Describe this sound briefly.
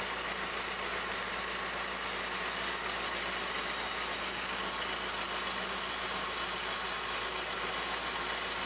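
Band sawmill running steadily as its blade rips lengthwise through a teak board, an even machine drone with no pauses.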